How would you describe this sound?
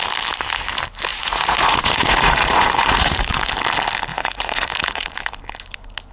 Bones crunch human bone 3
the sound of someone's bones getting chrunch
bone, crunch, gore